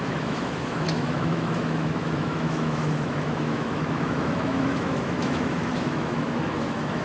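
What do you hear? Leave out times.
An engine running steadily, a low even hum over a rushing noise.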